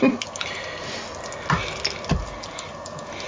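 Soft, wet sounds of a serving spoon and knife working saucy layered rouladen out of a Petromax FT3 cast-iron Dutch oven, with one sharp clink of metal on the pot about one and a half seconds in and a dull knock shortly after.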